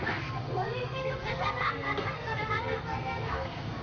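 Many children's voices talking and calling out at once, high-pitched and overlapping.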